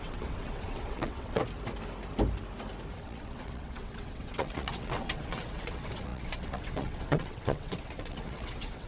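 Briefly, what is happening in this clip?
Rain and hail drumming on a semi truck's cab roof and windshield, heard from inside the cab.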